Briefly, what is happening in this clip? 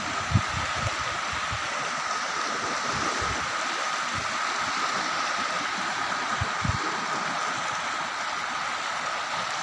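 Steady rushing of a muddy river in flood, its fast current churning past the bank. A few short low thumps break through.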